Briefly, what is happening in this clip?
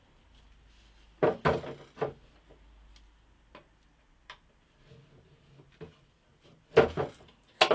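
Wooden drawer panels knocking and clicking together as they are handled and pushed into their snap-together latch fittings: a scatter of sharp knocks.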